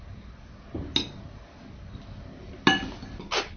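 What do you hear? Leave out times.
A metal spoon and a metal mesh strainer clinking against glass bowls while chestnut pulp is being worked: about half a dozen separate short clinks, each ringing briefly.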